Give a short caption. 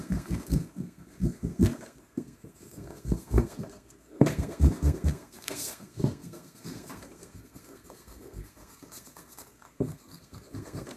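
White eraser rubbed back and forth over a drawing on a sheet of paper.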